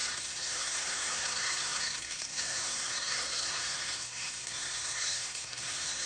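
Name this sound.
wood lathe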